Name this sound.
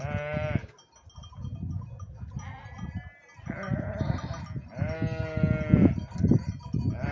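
sheep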